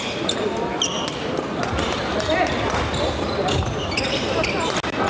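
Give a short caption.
Badminton doubles play on a wooden sports-hall floor: sharp racket hits on the shuttlecock and shoes squeaking on the court.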